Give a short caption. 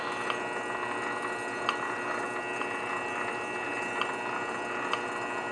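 Grizzly G0768 benchtop lathe running steadily.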